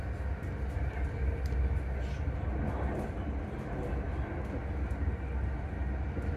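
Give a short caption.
Cabin sound of a ScotRail Class 385 Hitachi electric multiple unit: a steady low rumble with a set of constant whining tones from the traction motors and their inverters, holding one pitch throughout.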